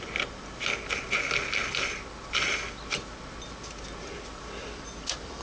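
Light, irregular metal clicks and taps as the stop-motion washer and clamp nut are fitted by hand onto a Singer 301A sewing machine's hand wheel, with one sharper click near the end.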